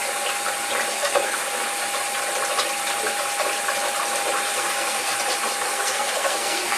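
Bathroom sink tap running, water splashing over hands being scrubbed under the stream, with a faint steady high tone beneath it. The sound cuts off abruptly near the end.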